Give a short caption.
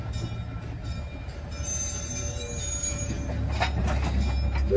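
Virginia & Truckee train with its GE 44-ton diesel locomotive.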